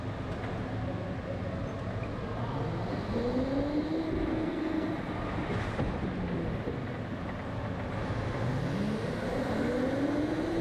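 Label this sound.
electric go-kart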